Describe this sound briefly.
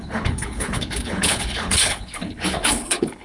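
Automatic rebar stirrup bending machine running.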